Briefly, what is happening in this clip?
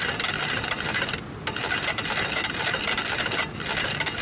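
A large wheel-type tube cutter rolling around a 6-inch copper rigid coaxial transmission line, its cutting wheel scoring through the wall with a loud scraping and ringing of the pipe.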